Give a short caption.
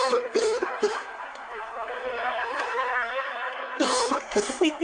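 A person coughing a few times.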